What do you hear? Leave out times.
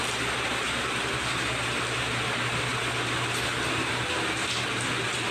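A steady whirring machine noise with a low hum, like a room fan running, with a few faint short rustles of chart paper being handled.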